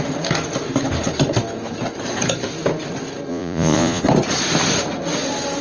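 Cardboard box being handled and opened by hand: irregular taps, rustles and scrapes, with a cluster of louder knocks about three and a half to four and a half seconds in, then a brief sliding scrape.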